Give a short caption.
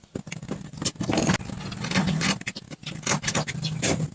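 Sharp, scattered clicks and snips of small wooden popsicle-stick pieces being cut and handled on a plywood board, about six of them.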